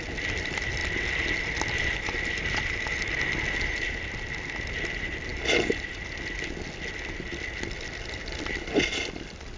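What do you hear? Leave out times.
Snowboard riding through deep powder, heard through a pole-held action camera.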